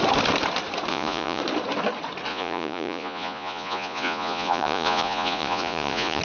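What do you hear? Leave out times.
Flock of Giribaz pigeons cooing while pecking grain from a clay bowl, with many small clicks from the pecking.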